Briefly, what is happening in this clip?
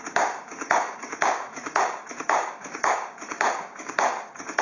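Pneumatically driven clapping machine with two large soft artificial hands clapping repeatedly in an even rhythm.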